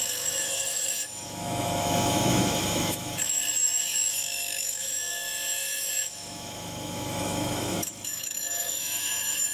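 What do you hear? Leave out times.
Bench grinder's abrasive wheel grinding an iron piece in repeated passes, a steady motor whine under the louder grinding.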